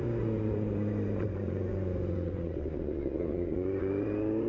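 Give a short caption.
Vehicle engine under way.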